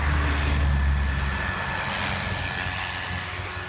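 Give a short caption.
Electric SAB Goblin 420 RC helicopter flying in low and landing: a steady high whine from the motor and drivetrain over the rotor noise.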